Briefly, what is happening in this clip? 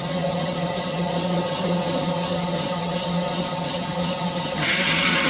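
Small electric gear motors of a model factory whirring as its conveyors and gantry robot arms move, starting and stopping in turn.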